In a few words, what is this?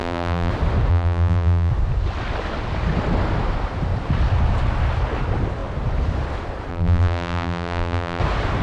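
ocean waves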